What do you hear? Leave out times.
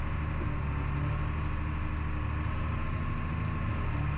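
John Deere 8110 tractor's six-cylinder diesel engine running as the tractor is driven, heard from inside the cab.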